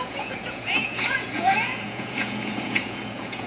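Brief, indistinct vocal sounds from the hikers, with a few sharp taps scattered between them.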